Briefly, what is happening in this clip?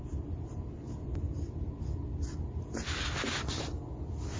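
Soft rustling and rubbing as a hand strokes sleeping bloodhound puppies' fur on a blanket: several short swishes.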